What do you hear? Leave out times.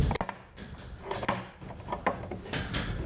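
Irregular knocks, thumps and bumps close to the microphone, made as the bobsled that the camera is mounted on is handled and people move around it on the metal grating.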